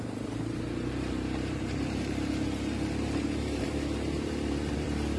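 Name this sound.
motorcycle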